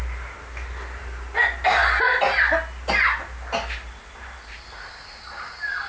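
A person coughing several times in quick succession, starting about one and a half seconds in, over a low steady hum.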